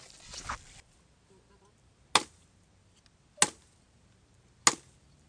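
Three sharp chopping strikes, evenly spaced about a second and a quarter apart, beginning a little after two seconds in.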